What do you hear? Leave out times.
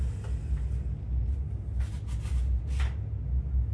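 Power-tool wire wheel scrubbing a piece of oak. The motor hums steadily with light, scattered scratches and clicks.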